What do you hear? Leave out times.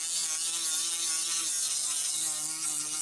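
Handheld rotary grinder spinning an abrasive disc against a rusty brake rotor, scrubbing off surface rust: a steady motor whine that wavers a little in pitch as the disc bites, over a high scouring hiss.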